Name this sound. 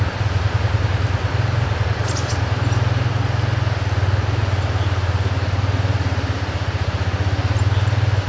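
rumble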